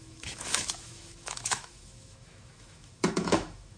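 Thick, fluffy slime being squished and pressed, giving three short bursts of small clicks and crackles, the last and loudest about three seconds in.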